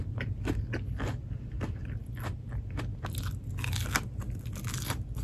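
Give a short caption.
Close-up crunching and chewing of a breaded fried jalapeño bite.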